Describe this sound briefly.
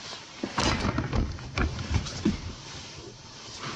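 Handling noise: rustling with a series of sharp knocks and clicks as things are moved on a desk.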